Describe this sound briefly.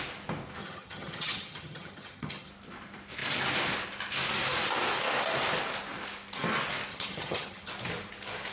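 Scattered knocks and clunks as a coat is hung up and things are handled.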